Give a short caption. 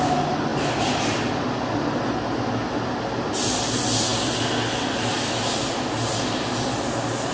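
Fessmann BK 2 rack baking oven running: a steady mechanical hum with a rush of air as its rack trolley turns on the rotating platform.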